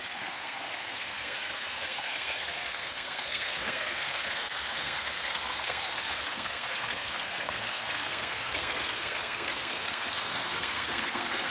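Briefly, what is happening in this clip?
Water streaming and dripping down through tree roots into a flooded earthen hollow, splashing on rubber waders and into muddy water below.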